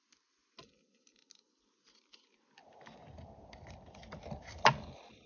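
LEGO plastic parts clicking and rattling: a few small clicks, then a faint rumbling, rattling stretch from about three seconds in, with one sharp click near the end of it.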